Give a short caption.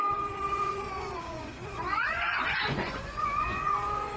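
Cats fighting, caterwauling.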